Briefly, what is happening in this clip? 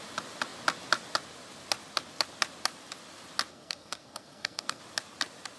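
Kitchen knife smacking down on garlic cloves and shallots on a plastic plate to crush them.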